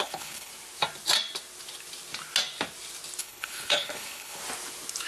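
Irregular sharp metallic clinks and knocks, about eight in all, from a folding table's metal leg bar and fittings being handled and fitted back onto its rotocast plastic tabletop during reassembly.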